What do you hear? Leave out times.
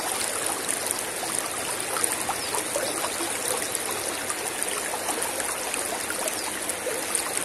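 River water flowing steadily, a continuous rushing with many small splashes and trickles.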